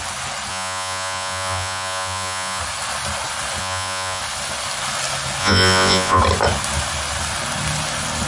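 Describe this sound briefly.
Chicken sizzling steadily in a hot karahi as tomato wedges are added.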